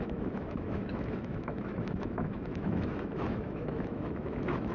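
Outdoor ship-breaking yard ambience: a steady wash of wind and distant yard noise, with scattered sharp knocks at irregular intervals.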